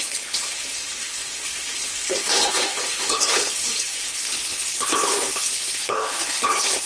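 Spiced amla pieces and cane jaggery sizzling in a metal karahi as a long metal spatula stirs them. From about two seconds in come several short squealing scrapes and clicks of the spatula against the pan.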